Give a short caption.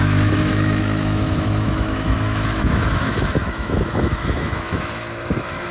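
Tao Motor Baja 200 Sport go-kart's GY6 169cc single-cylinder engine running as the kart pulls past close by and drives away.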